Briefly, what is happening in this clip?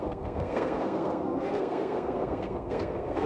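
Skateboard wheels rolling and carving inside a large industrial drain pipe: a continuous rumble, with frequent sharp clacks from the board.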